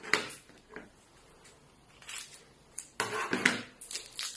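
Tabletop handling noises of a roll of clear packing tape and a wooden stick being taped down: a sharp knock about a third of a second in, faint rustling, then a short scraping, rubbing burst a little over three seconds in as the stick is pressed onto the tape.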